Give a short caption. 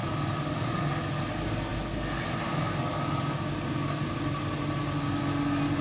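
Steady hum of machinery running, a constant drone made of several steady tones over a low noise.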